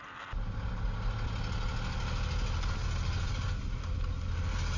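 A Tornado-G rocket launcher truck's diesel engine idling steadily, heard from inside the cab. It starts abruptly about half a second in.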